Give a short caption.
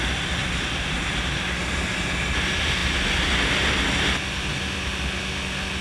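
2014 Honda CBR650F's inline-four engine running at a steady cruise under wind rush on a helmet-mounted camera.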